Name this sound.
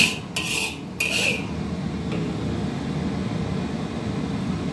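utensil on plate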